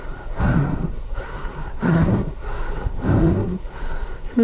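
A person breathing hard close to the microphone, quick loud breaths about every 0.7 s, with a short vocal gasp near the end.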